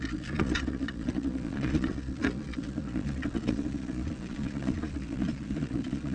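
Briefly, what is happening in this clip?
Vehicle driving along a rough dirt road: a steady low rumble of engine and tyres, broken by many small rattles and knocks over the bumps.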